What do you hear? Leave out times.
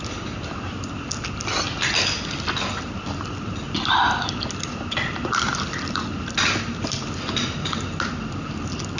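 Close-miked mouth sounds of eating stewed fatty pork and noodles.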